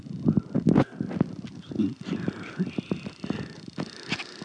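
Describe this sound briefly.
Indistinct, low mumbled voice sounds that come and go.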